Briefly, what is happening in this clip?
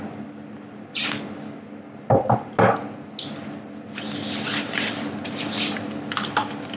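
Clattering and rustling as things are moved about on a tiled floor.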